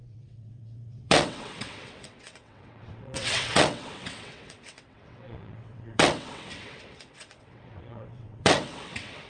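Bolt-action rifle fired four times, the shots evenly spaced about two and a half seconds apart, each with a short echoing tail. Between shots the bolt is worked, with light clicks of it being cycled to chamber the next round.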